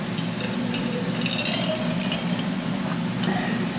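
A quiet sip from a glass mug of an iced cocktail, with a few faint small clicks of ice against glass, mostly around the middle.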